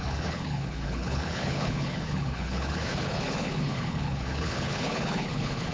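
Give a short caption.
Cummins diesel engine of a Blue Bird school bus running, heard from the driver's seat. It has just started again after a defective starter relay was replaced.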